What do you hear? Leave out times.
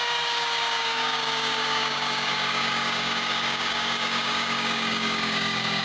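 DeWalt DW333K corded jigsaw running flat out with the pendulum action off, its blade cutting a tight curve through a thick softwood beam.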